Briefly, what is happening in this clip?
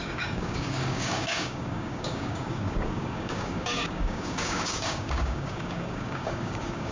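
Restaurant kitchen clatter: scattered clinks and knocks of dishes, spoons and containers being handled over a steady hum of kitchen ventilation.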